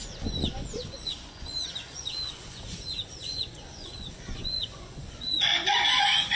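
A chick peeping over and over, short high notes that fall in pitch, about two to three a second. About five and a half seconds in, a rooster crows once, a loud call of about a second and a half that drowns out the peeps.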